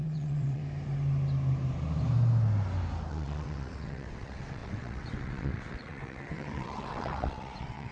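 Cars driving past on a street. A low engine hum drops in pitch as one vehicle goes by close, loudest about two and a half seconds in, and a second car's tyre noise swells and fades near the two-thirds mark.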